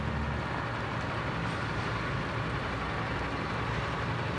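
A heavy vehicle's engine idling with a steady low hum, a little stronger in the first second, over a constant hiss.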